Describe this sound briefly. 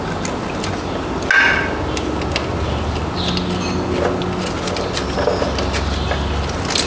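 Scattered clicks and knocks of metal hand tools and car parts being handled during engine-removal work.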